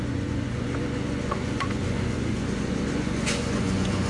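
A steady low machine drone with several constant tones runs throughout, like a motor or engine running nearby. A single sharp click comes a little before two seconds in, and a brief scraping rustle comes about three and a half seconds in as the shingles and hammer are handled.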